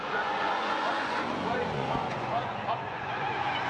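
A pack of Bomber-class stock cars racing past, their engines running loudly together, with spectators' voices from the grandstand over them.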